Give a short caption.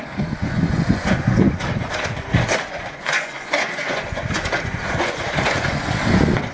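Peterbilt 320 side-loader garbage truck's diesel engine running and surging as the truck pulls up to the curb.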